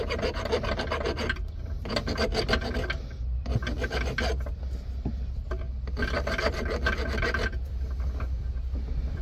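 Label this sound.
file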